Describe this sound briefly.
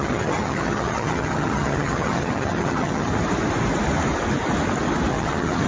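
Steady rush of a fast river current, an even hiss that holds without a break.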